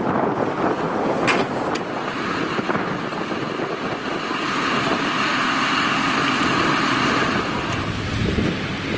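Tractor engine running steadily, with wind on the microphone and two short clicks about one and a half seconds in.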